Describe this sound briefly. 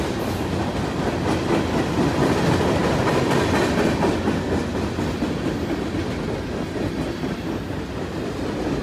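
BNSF manifest freight train's tank cars and boxcars rolling past close by, a steady rumble with wheels clacking over the rail joints.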